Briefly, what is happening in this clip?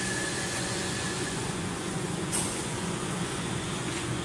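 Steady low rumble of a train in a railway station.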